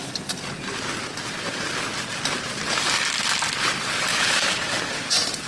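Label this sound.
vermicelli packet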